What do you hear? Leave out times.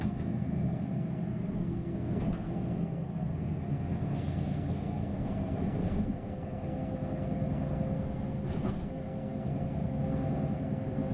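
Mercedes-Benz Citaro O530 bus's OM906hLA six-cylinder turbo diesel with ZF 5HP502 automatic gearbox running under way, heard from inside the cabin; the engine note rises and falls as the bus pulls along.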